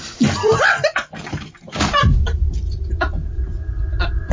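Horror film soundtrack: a sudden loud hit at the start, a brief scream about half a second in, then from about halfway a low drone with a faint high held tone and scattered clicks.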